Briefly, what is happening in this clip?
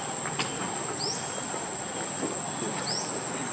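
Steady high-pitched insect drone.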